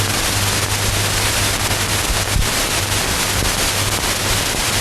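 No recorded sound: steady hiss and a low hum, the noise floor of a silent film transfer, with a few scattered faint clicks, the loudest about two seconds in.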